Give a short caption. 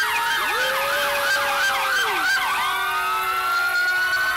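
Several fire-truck sirens sounding at once, close and very loud.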